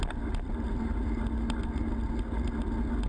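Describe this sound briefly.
Wind rushing over a GoPro's microphone during a bicycle ride: a steady, loud low rumble with a constant hum.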